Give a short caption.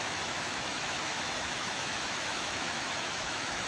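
A tall waterfall plunging into its pool: a steady, even rush of falling water.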